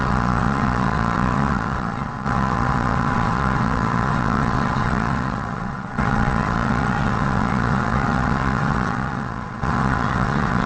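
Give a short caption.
Steady low hum of a room air conditioner running on high.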